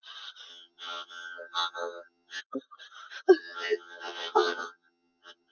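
A woman gasping and breathing hard in fright: a run of sharp, breathy gasps, with a few short voiced cries about two-thirds of the way through.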